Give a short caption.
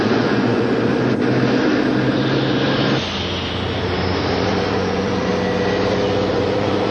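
Tractor-trailer diesel engines running steadily at road speed. The engine note changes abruptly a few times.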